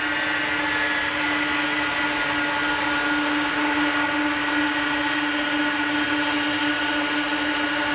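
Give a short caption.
Jet engines of a Boeing 747-400F freighter at taxi power as it rolls by: a steady whine of several held tones over a rushing roar.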